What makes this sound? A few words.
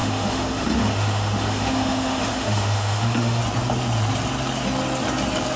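frying pan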